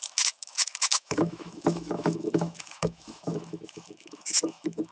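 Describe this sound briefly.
Cordless drill driving self-tapping screws into PVC pipe.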